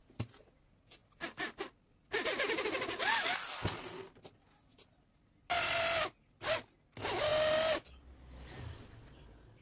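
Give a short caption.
A drill bit boring into a hardwood block.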